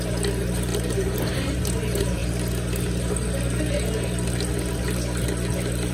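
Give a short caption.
Aquarium filter running: a steady flow of moving water over a low, even motor hum.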